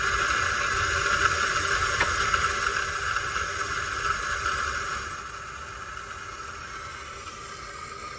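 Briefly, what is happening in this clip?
Water softener in its regeneration cycle, water rushing out through its drain line, which has come loose at the ground and is leaking.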